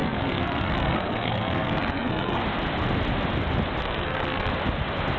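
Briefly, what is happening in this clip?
Ocean surf washing in, heard as a loud steady rush, with wind buffeting the microphone.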